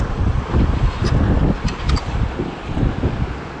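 Wind buffeting the microphone, an uneven low rumble, with a few faint clicks.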